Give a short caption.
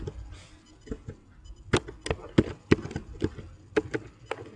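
Computer keyboard typing: irregular keystroke clicks in short runs, over a low background hum.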